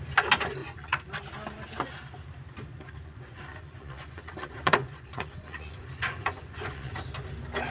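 Scattered clicks and knocks of hands handling plastic under-cover and fender-liner parts around a radiator, the sharpest about four and a half seconds in, over a steady low hum.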